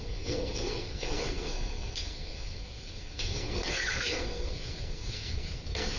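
Hands rubbing post-shave balm between the palms and over the face: faint, soft rubbing strokes of skin on skin, a handful of them.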